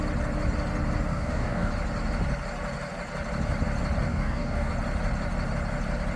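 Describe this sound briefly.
Semi-truck's diesel engine running at low speed as the rig is manoeuvred into a parking spot.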